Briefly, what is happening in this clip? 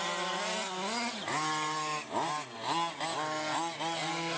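Small two-stroke engines of several radio-controlled short-course trucks racing together, each revving up and down in quick throttle bursts. The pitches rise and fall and overlap throughout.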